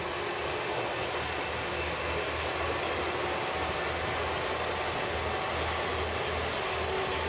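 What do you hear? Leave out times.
KiHa 47 diesel railcar pulling away under power.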